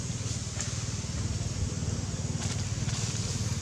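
Outdoor ambience: a steady low rumble under an even high hiss, with a few faint ticks.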